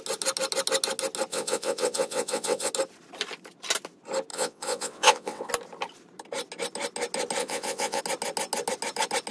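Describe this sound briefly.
Hand file rasping across the steel edge of a WarWood mattock blade in quick repeated strokes, dressing the edge.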